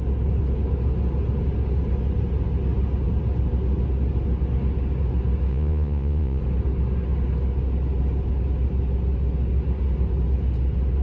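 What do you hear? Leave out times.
Steady low rumble of a Subaru WRX's road, tyre and engine noise heard inside the moving car's cabin.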